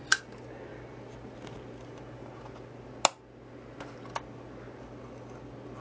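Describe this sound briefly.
Scattered sharp clicks and light knocks from handling small parts of a homemade laser, over a steady low electrical hum.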